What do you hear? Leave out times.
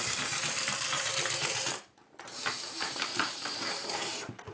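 Radio-controlled toy caterpillar crawling across a hard floor: its motor and gear mechanism run with a fast, dense clicking rattle.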